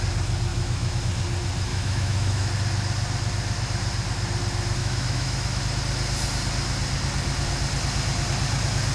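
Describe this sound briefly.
GE P32AC-DM diesel locomotive's engine running with a steady low drone.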